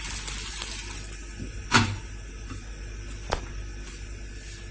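Crêpe frying in a hot pan, a faint sizzle that fades as it is lifted out with a spatula. A sharp clack about two seconds in and a lighter click about a second and a half later.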